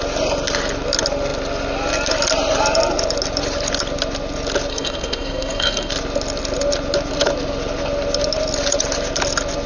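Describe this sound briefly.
Light, scattered metallic clicks and taps of small parts and hand tools being handled while linear guide rails are unbolted from a small CNC lathe's axis, over a faint steady hum.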